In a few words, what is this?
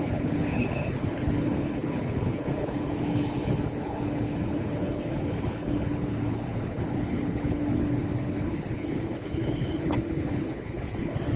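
machinery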